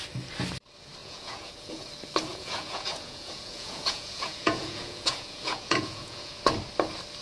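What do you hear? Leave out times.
Wooden spatula stirring grated coconut into hot jaggery syrup in a nonstick kadai.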